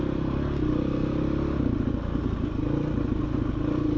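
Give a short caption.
Dirt bike engine running steadily under way.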